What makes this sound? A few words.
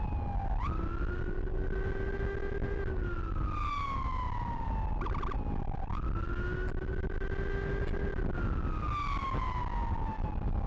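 siren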